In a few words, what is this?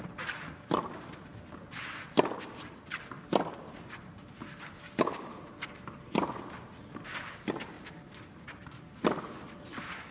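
tennis ball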